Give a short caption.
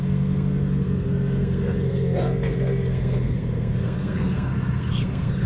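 Nissan Skyline's RB26 straight-six with a large single turbo idling steadily.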